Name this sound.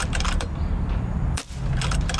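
air rifle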